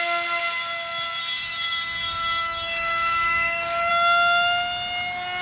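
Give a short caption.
Electric prop motor spinning a 6x5.5 propeller on a foamboard RC plane in flight.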